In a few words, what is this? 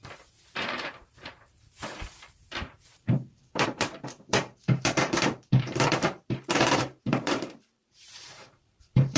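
rolling pin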